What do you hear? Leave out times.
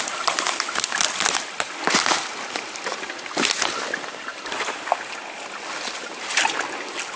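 Footsteps pushing through dry grass and forest undergrowth: irregular rustling and crackling of brush, with sharp twig snaps.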